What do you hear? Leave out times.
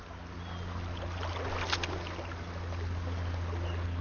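River water running over a shallow riffle.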